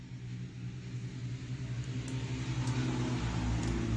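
A motor vehicle's engine running with a steady low hum, growing louder toward the end as it approaches.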